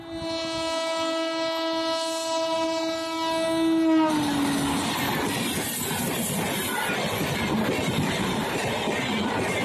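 Train horn sounding one long, steady blast that dips slightly in pitch and stops about four seconds in. The clatter of an express train's passenger coaches running past follows.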